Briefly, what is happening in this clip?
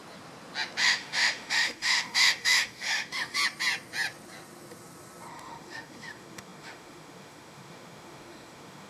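Burrowing parrots (Cyanoliseus patagonus conlara) calling.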